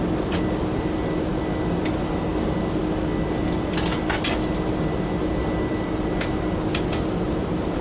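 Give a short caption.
Steady engine and airflow noise inside an airliner cabin during climb-out: a loud, even rumble with a constant low hum.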